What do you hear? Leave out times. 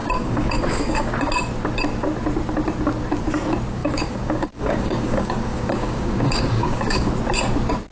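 Wire whisk mixing batter in a glass bowl, faint, with frequent light clicks and taps of the wires against the glass, broken off briefly a few times.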